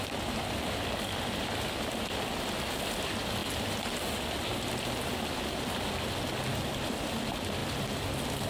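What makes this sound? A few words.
rain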